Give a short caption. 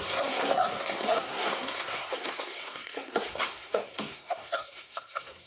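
A cat thrashing and scrambling in a bathtub of water.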